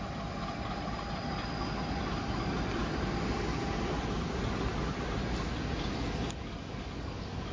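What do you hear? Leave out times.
Class V 65 diesel locomotive running loudly as it hauls a train of coaches slowly past.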